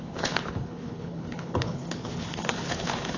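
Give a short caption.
A plastic zip-top bag holding ice and salt being handled.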